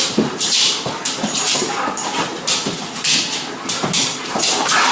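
Tamaskan dogs play-wrestling, with short dog vocalisations and the scuffle of paws on a wooden floor coming in quick, irregular bursts.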